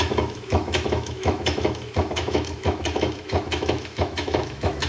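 Bourbouze-type electromagnetic motor running, its mechanism clicking in a steady rhythm of about three strokes a second.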